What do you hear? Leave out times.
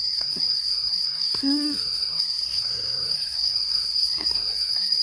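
Night crickets chirring in a steady, unbroken high-pitched chorus.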